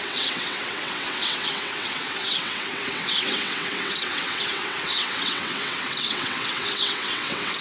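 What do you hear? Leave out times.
Outdoor ambience of small birds chirping.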